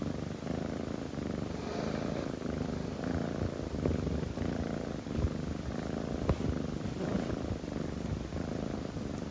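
Sleeping tabby kitten purring faintly, the purr swelling and easing in slow waves with its breathing. A couple of faint clicks come about five and six seconds in.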